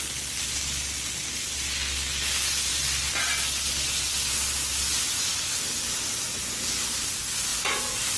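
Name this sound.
frying meat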